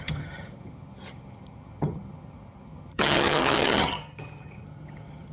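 Snap-on Super Duty pneumatic air hammer firing in one loud burst of rapid blows, a little under a second long, about three seconds in, its bit hammering the front of an off-road LED pod light and breaking the lens. Two light knocks come before it.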